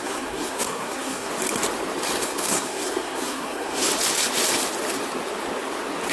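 Leafy plants rustling and crackling as their stems are pulled and picked by hand, in irregular short crackles.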